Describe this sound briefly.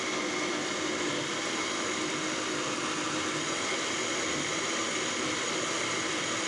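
Electric countertop blender with a plastic jar, running steadily as it blends banana, milk and honey into a milkshake.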